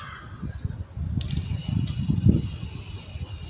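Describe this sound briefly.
Rust-Oleum spray paint can hissing in on-and-off bursts, with wind gusting on the microphone in low rumbles.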